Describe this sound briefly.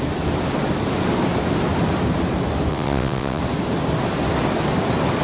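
Water surging and churning as a steel ship hull block slides down the slipway into the river, with heavy spray and waves.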